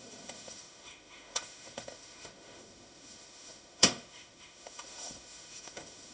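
A 2004 Toyota Camry's rear seat bottom cushion being pressed and knelt on as it is refitted: rustling and light knocks, a click near one and a half seconds in, and one sharp snap about three and a half seconds in as the cushion's clips latch.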